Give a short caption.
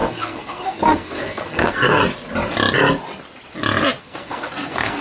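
Pigs grunting in a piggery, a dense, irregular run of short calls one after another.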